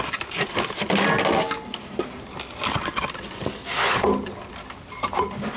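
Irregular knocks and clinks of hard objects being handled.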